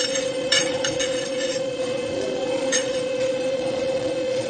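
A steady hum at one pitch, with a few faint soft clicks and rustles from hands rolling a stuffed bread slice on a plate.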